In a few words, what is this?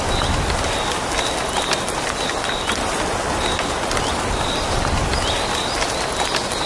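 rain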